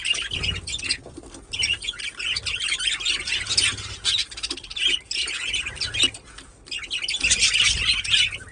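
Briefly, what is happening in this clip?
Several budgerigars chattering and warbling: a dense run of quick overlapping chirps, with a few brief pauses.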